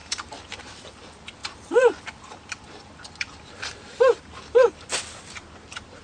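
Crisp crunching and chewing of raw greens and eggs, with short high whimpers from a puppy, once about two seconds in and twice close together about a second before the end.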